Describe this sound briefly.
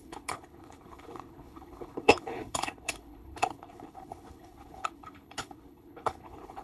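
Irregular small clicks, taps and clatters of a hand driver working screws in a robot's aluminium chassis and of the metal chassis being handled on a wooden bench.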